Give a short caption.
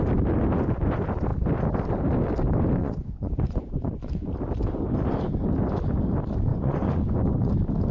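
Hoofbeats of a horse being ridden over sandy desert ground, heard from the saddle, with wind rumbling on the microphone.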